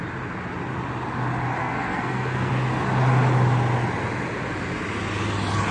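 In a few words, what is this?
car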